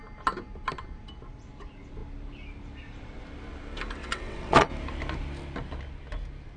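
Clicks and knocks of tools being handled on a wooden table, the loudest a single knock about four and a half seconds in as a metal hex key is set down, over a low steady background rumble. The circular saw is not running.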